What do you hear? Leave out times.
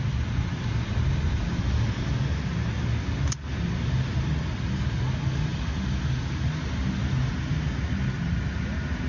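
Steady low rumble of wind on the microphone and breaking surf. Two sharp clicks cut through it.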